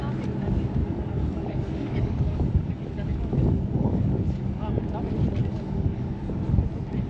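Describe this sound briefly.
Outdoor street ambience on a pedestrian square: a steady low engine hum, wind on the microphone, and passersby talking.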